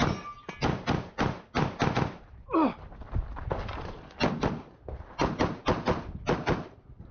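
Semi-automatic competition pistol firing fast strings of shots, about eight in quick succession, a pause of about two seconds, then about eight more.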